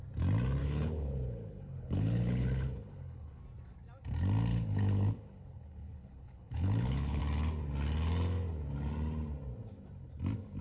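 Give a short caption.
Off-road 4x4 vehicle engine revved hard in repeated bursts.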